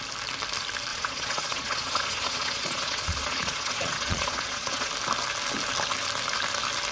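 Canned mackerel frying in hot oil with onion and garlic, a steady sizzle that grows slightly louder, with two soft low thumps about a second apart near the middle. The fish went in drained of its tomato sauce, so it fries in the oil rather than stewing.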